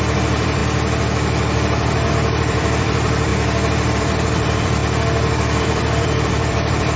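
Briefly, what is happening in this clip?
Heavy hydraulic machinery (the car-shell baler and its grab loader) running steadily, a low drone with a constant hum.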